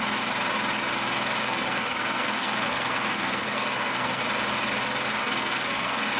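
Portable concrete mixer's small petrol engine running steadily while the drum is loaded.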